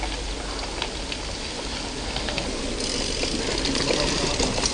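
Mountain bike on the move: a steady low rumble of wind on the microphone with scattered light clicks and rattles from the bike, getting a little louder and hissier about three seconds in.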